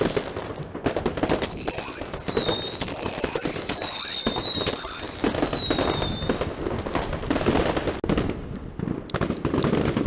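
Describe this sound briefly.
Dense fireworks: an unbroken run of bangs and crackling from firecrackers and shells.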